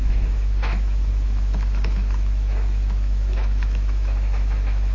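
Computer keyboard being typed on, keys clicking at an irregular pace, over a steady low hum.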